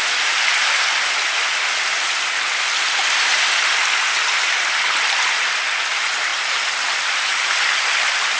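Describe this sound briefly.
Sea surf washing onto a sandy beach as a steady hiss of water, with no separate wave crashes standing out.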